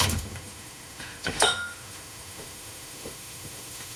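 Bacon pieces frying gently in sesame oil in a frying pan, a faint steady sizzle as the fat starts to render. It is broken twice by a sharp clack, the second with a short ring.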